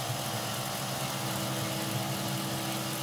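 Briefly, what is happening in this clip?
Homemade CNC milling machine cutting a plate with an end mill under flood coolant.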